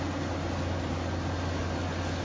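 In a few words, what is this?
excavator engine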